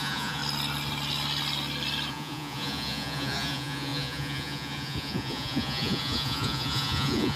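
Kubota DC105X combine harvester and a rice-transport cart, their diesel engines running steadily, as the combine tows the cart through the mud.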